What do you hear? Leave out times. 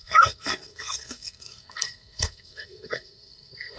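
Coyote yelping.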